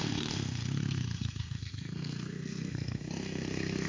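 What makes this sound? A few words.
motorcycle engine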